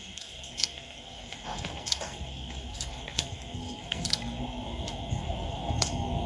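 Scattered small clicks and crinkles, about one a second, as fingers work at the opened plastic housing of a handheld GPS. Under them a low rumble grows steadily louder.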